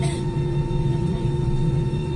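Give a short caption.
Jet airliner's turbofan engines running steadily as heard inside the cabin while the plane rolls on the ground: an even, loud drone with a constant low hum and steady higher tones, with a couple of brief clicks.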